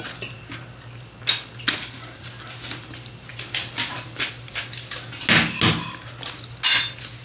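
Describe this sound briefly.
Balut eggshells being cracked and peeled by hand over a ceramic plate: scattered small clicks and crackles of breaking shell.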